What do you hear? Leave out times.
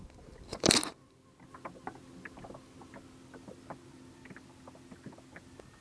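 Close handling noise in a canoe.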